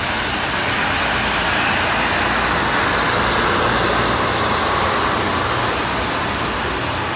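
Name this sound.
rain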